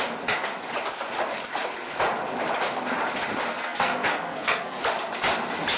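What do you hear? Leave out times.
Large hailstones falling hard: a dense, steady clatter of ice striking a carport roof, vehicles and the ground, with many sharper single strikes throughout.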